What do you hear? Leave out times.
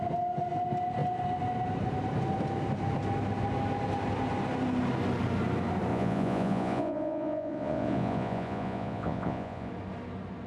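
An electric multiple unit pulling away, its wheels clicking over the rail joints and fading. After a quieter spell a yellow engineering train approaches; its running sound grows loud with a tone that climbs steadily in pitch.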